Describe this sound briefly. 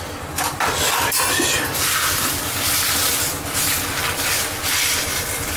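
Wooden chopsticks knocking and clicking against a metal pot as spinach is pushed down into boiling water.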